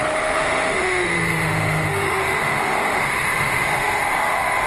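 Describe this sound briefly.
Super sprint race car engine heard from the cockpit at racing speed.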